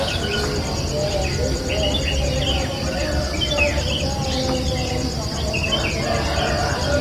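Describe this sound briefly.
Morning chorus of wild songbirds chirping and calling with many short calls, over a steady high insect trill.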